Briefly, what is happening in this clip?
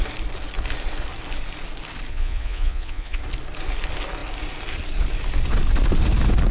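Wind buffeting a bike-mounted camera's microphone as a mountain bike rolls along a dirt trail, tyres crunching over the ground with small clicks and rattles.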